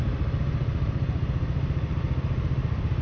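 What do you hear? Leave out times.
Motorcycle engine running steadily while riding, with a constant low rumble of engine and wind noise.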